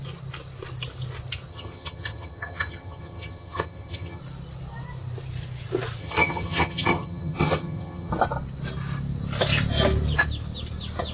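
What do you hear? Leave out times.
Chopsticks and a spoon clinking and tapping against small ceramic bowls as someone eats.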